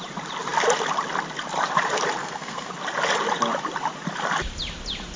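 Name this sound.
footsteps in water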